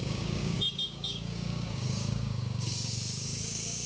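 Kawasaki Bajaj CT125 motorcycle's single-cylinder engine running as the bike, with a sidecar attached, pulls away and rides off.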